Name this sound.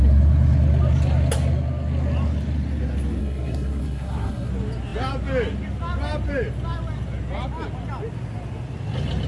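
car engine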